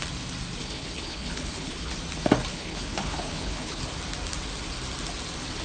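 Broccoli sizzling steadily in a hot wok. There is a short knock about two seconds in and a fainter one near the end.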